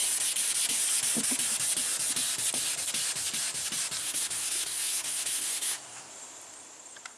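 Wet sandpaper on a foam sanding block rubbed back and forth over a car's clear coat, a scratchy hiss of repeated strokes. This is color sanding to flatten orange peel in the clear. The strokes stop suddenly about five and a half seconds in.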